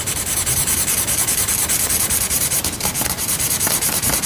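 Felt-tip marker scribbling rapid back-and-forth strokes on paper, a quick, even scratching rhythm while an area is coloured in solidly.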